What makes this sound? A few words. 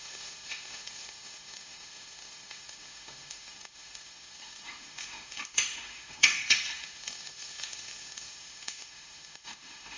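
frying food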